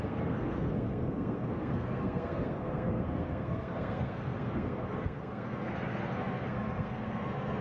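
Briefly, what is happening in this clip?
New Zealand DC- and DB-class diesel-electric locomotives hauling a coal train past, their engines running steadily.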